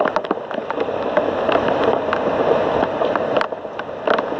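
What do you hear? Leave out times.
Heavy rain with a dense crackle of close drips and splashes.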